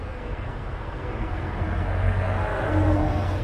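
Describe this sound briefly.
Road traffic: a steady low rumble of vehicles.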